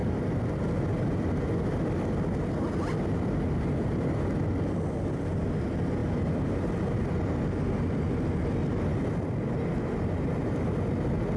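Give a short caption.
Steady cabin noise of an Airbus A320 descending on approach, engine and airflow noise heard from inside the cabin, heaviest in the low range with a faint steady whine above it.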